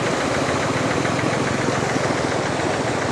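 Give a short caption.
An engine running steadily at an even speed, with a fast, regular pulsing.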